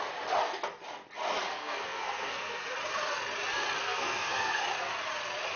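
1:32 scale slot cars' small electric motors whining as they run around a plastic slot track, the pitch rising and falling with speed. The sound dips briefly about a second in.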